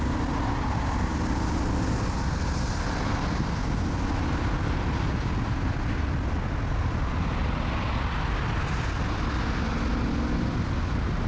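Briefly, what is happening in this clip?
Steady road vehicle noise with a deep continuous rumble, unbroken throughout.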